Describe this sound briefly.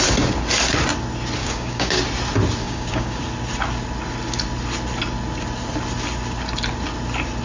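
A person chewing a burrito, with the foil wrapper rustling and crinkling now and then.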